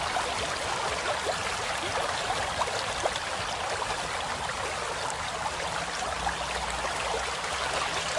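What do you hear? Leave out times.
Shallow stream flowing briskly over stones and pebbles: a steady babble of running water.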